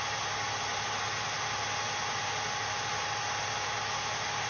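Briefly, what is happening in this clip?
Film projector running: a steady mechanical whir with hiss and a faint steady tone, unchanged even after the film runs out to a blank screen.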